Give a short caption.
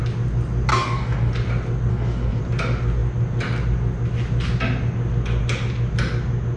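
Hand tools and metal parts clinking and knocking now and then against a Farmall Super C's engine as it is worked on.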